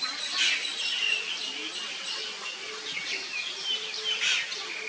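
Small birds chirping and calling in the trees: many short, high chirps and brief whistled notes overlapping throughout.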